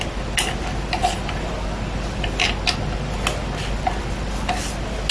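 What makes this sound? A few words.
hand tools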